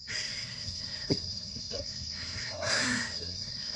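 Crickets trilling steadily in one unbroken high-pitched tone. A person's voice calls out briefly about three seconds in.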